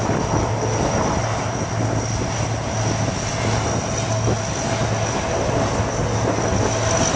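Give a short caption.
C-130 Hercules turboprop engines running as the transport taxis along the runway: a steady low drone with an even high whine.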